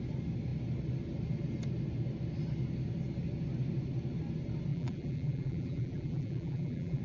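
Steady low rumble of jet engine and airflow noise inside the cabin of a Boeing 777-300ER in flight, its GE90-115B engines running steadily, with a faint steady high tone over it.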